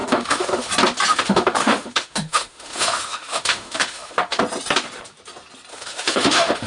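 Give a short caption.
Soot and debris being scraped out of a clogged brick stove flue through an opening in the brickwork, falling into a basin held below, with irregular scraping and rattling. The flue is fully clogged with soot.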